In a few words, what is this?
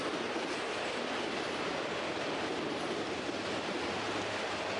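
freight train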